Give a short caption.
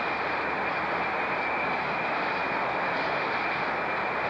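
Freight train of covered hopper wagons rolling past, a steady rumble with a faint, steady high whine over it.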